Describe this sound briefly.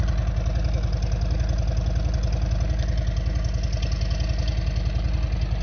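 Harley-Davidson Milwaukee-Eight 107 V-twin idling steadily through its stock twin exhausts, with an even low pulsing beat.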